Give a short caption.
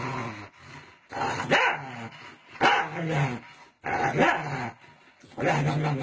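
Small dog growling and snarling in about five short bouts, with a few sharp barks among them, as a hand pokes at its face.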